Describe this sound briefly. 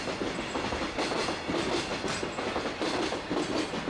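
Long container freight train passing close by, its wagon wheels clicking over the rail joints in a steady, rapid clickety-clack over a continuous rumble of wheels on rail.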